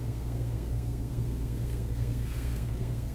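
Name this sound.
hum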